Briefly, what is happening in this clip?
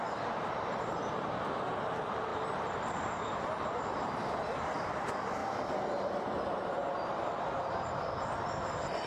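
John Deere 750C crawler dozer on the move: its diesel engine runs steadily under the clank of its steel tracks.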